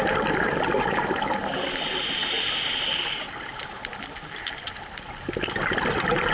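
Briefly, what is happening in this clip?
Scuba diver breathing through a regulator underwater.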